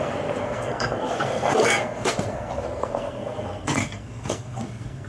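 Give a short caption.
Stainless steel pressure cooker lid clanking as it is fitted and closed on the pot: a handful of sharp metal knocks.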